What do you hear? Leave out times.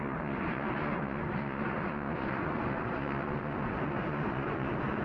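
Scandinavian Airlines Airbus A350's Rolls-Royce Trent XWB jet engines on approach, a steady jet noise that grows louder as the plane comes closer overhead.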